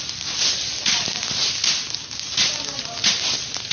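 Bush fire of dry leaves and cut fronds burning on cleared farmland: a steady crackling hiss with sharp, irregular pops.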